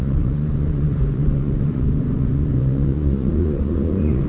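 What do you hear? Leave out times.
Steady low rumble of a car in motion, engine and road noise.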